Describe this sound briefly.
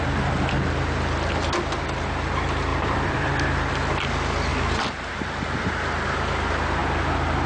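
Toyota off-road truck's engine running steadily as it wades through a river, with water rushing and splashing around the body. A few knocks cut through.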